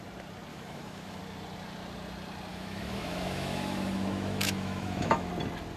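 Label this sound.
diesel railcar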